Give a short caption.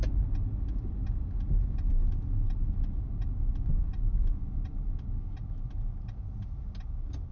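Car cabin road noise while driving: a steady low rumble of engine and tyres.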